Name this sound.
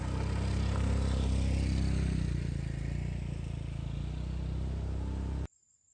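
insects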